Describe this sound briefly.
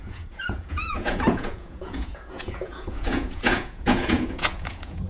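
Cavalier King Charles Spaniel puppies playing and scuffling with soft toys: a run of small knocks, scrabbles and rustles.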